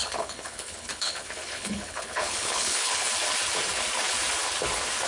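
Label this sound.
frying food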